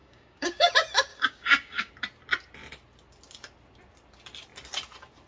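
A woman laughing hard: a quick run of loud laughs starting about half a second in, then trailing off into quieter chuckles.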